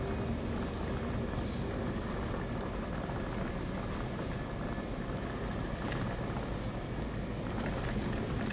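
A 4x4 vehicle driving over a rough dirt trail, heard from inside: a steady engine hum under rumbling road noise, with a few sharp knocks from the bumpy track.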